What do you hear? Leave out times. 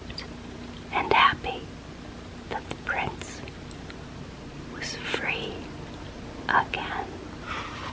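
A woman whispering in short phrases close to the microphone, with small wet mouth clicks between them.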